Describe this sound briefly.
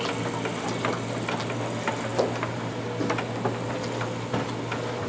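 Light handling noise near a lectern microphone: scattered, irregular clicks and taps as papers and a collection basket are moved, over a steady low hum from the sound system.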